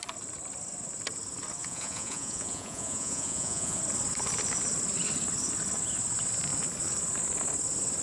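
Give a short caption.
Steady high-pitched drone of insects in the forest.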